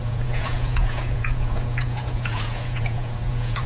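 Eating a salad from a plate: a utensil clicking against the plate and chewing, with a handful of sharp ticks scattered through, the loudest about a second in. A steady low hum runs underneath.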